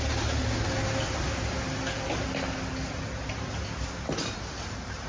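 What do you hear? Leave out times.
Small metal parts and hand tools clinking against each other while a stripped-down motorbike engine is worked on. The clinks come one at a time, a few in all.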